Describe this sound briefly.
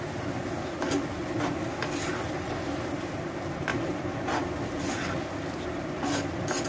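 Metal slotted spatula stirring a thick onion-tomato masala frying in a nonstick pan, making irregular scraping clicks against the pan over a steady low hum. The masala is at the stage where the tomato paste is cooking into the browned onions.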